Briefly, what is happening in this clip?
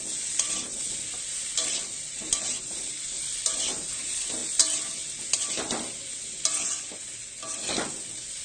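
Spatula stirring and scraping small boiled potatoes and spice mix around an aluminium kadai while the oil sizzles.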